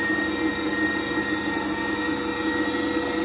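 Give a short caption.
Electric meat grinder running steadily with a motor whine, grinding cubed venison and pork; its pitch wavers slightly now and then as meat is pushed down the throat with the plastic stomper.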